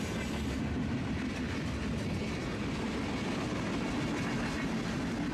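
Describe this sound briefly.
A freight train of tank cars rolling past at close range: a steady rumble of wheels on the rails, with a few brief high-pitched squeals.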